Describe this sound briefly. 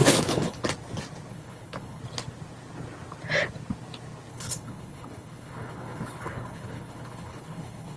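Rummaging through a pile of metal costume jewelry.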